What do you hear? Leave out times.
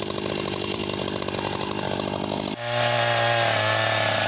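Echo CS-590 Timber Wolf two-stroke chainsaw cutting logs.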